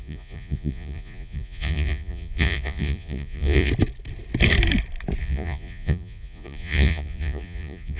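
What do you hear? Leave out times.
Underwater scuffle as heard through a camera housing: irregular clicks and knocks over a low rumble.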